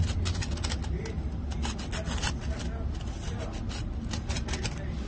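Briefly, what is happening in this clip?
Small sheet-metal darning loom handled in the fingers: its wire hooks and metal plate give off irregular light metallic clicks and rattles.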